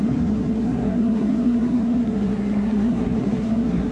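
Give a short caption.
A loud, steady mechanical drone from a running motor, made of a few fixed low tones.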